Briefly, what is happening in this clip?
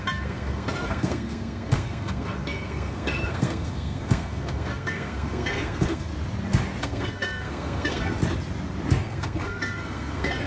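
TTF-520AF plastic thermoforming machine running as it forms PET containers with holes. It makes a steady mechanical din.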